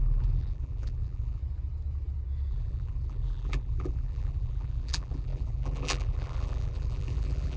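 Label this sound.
truck engine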